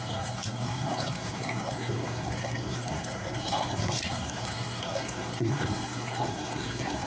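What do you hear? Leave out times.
Water running and splashing in a kitchen sink, with scattered knocks and clunks.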